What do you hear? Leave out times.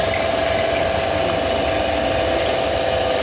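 Electric stone mill running steadily, its turning millstone grinding almonds into paste, with an even motor hum holding one steady tone.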